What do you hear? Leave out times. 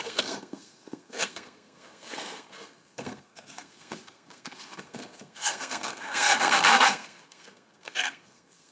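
Cardboard box being opened by hand: a tab pulled free, the lid lifted and the flaps scraping and rubbing against each other in irregular bursts.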